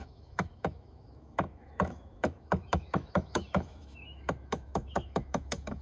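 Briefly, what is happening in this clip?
Hatchet tapping thin wooden wedges into the cracks between a log beehive and its lid.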